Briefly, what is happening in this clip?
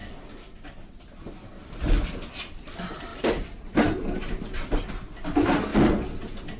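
Packages being shoved and rearranged in an overfull freezer: a steady, irregular run of clunks and knocks as the freezer door is pushed against them and will not shut.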